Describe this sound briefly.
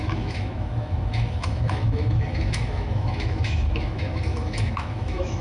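Irregular small clicks and taps of metal parts and tools on an opened Samsung Galaxy Fold 5: a metal shield plate is lifted off and a metal pry tool is handled. A steady low hum runs under them.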